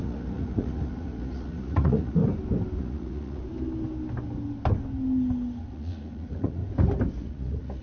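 Inside a JR Kyushu 103 Series 1500 motor car: the traction motors' whine falls slowly in pitch as the train slows, with four heavy clunks from the wheels over the track.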